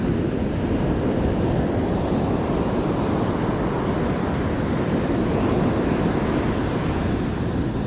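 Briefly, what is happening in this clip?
Rough ocean surf breaking and washing up a sandy beach in a steady rush, with wind buffeting the microphone.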